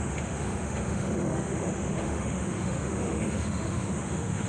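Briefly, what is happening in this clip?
Open-air city park ambience: a steady low rumble of distant traffic under a constant high hiss.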